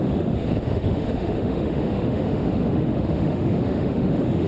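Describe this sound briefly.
Freefall wind rushing across a camera's microphone: a loud, steady, low rush that does not let up.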